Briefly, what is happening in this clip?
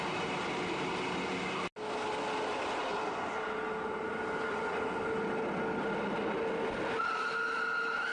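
Rhaetian Railway Ge 6/6 II electric locomotive heard from the car coupled behind it, its traction motors whining and slowly rising in pitch as the train gathers speed, over the running rumble of wheels on rail.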